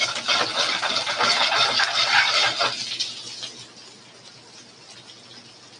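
Baby spinach, julienne carrots and shiitake mushrooms sizzling in a hot stainless sauté pan as it is shaken over the burner, with the scrape and clatter of the pan. The sizzle is loud for about three seconds, then dies down while the vegetables are tossed.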